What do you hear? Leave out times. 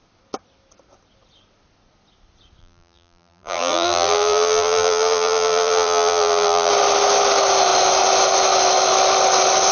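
A few sharp clicks.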